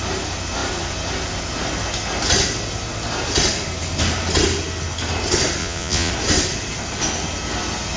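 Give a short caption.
15 hp Pattin Bros. Ekonomy stationary gas engine running.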